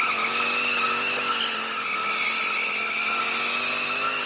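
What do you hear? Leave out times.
Yamaha FZ-07 parallel-twin engine held high in the revs, its pitch swelling up and down as the throttle is worked, with tyres squealing steadily on the pavement as the bike is ridden in tight circles.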